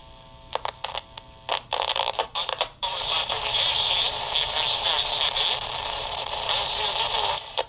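3D-printed crystal (foxhole) AM radio heard through a small amplifier speaker while it is tuned by sliding foil along its coil. Scattered crackles and clicks give way, about two and a half seconds in, to a steady hiss of static in which a station comes through faintly at times. This is the test of whether cleaning the oxidised copper wires has improved reception.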